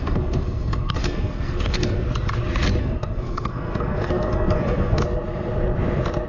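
Wind buffeting the camera microphone while moving fast, a heavy low rumble and hiss, with a steady hum underneath and scattered clicks and rattles.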